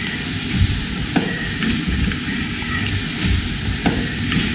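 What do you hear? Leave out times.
Fitchburg piston-valve horizontal mill steam engine running quietly.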